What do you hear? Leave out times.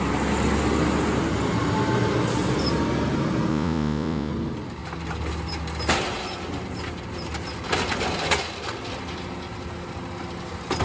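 Natural-gas automated side-loader garbage truck idling at the curb while its hydraulic arm grabs, lifts and dumps a recycling cart.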